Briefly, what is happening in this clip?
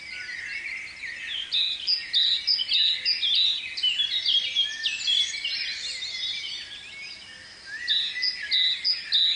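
A chorus of small birds chirping and twittering.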